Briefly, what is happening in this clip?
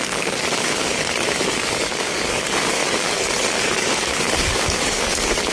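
Steady rain falling on a surface: an even hiss with many fine drop taps, unchanging throughout.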